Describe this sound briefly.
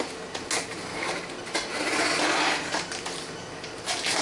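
Folding knife cutting the packing tape on a cardboard shipping box.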